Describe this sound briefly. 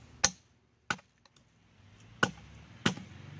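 A block of firewood striking a wet, knotted nylon ratchet strap lying on another wood block.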